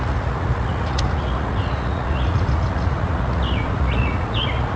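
A bird giving a series of short, falling chirps in the second half, over a steady low rumbling noise, with a single sharp click about a second in.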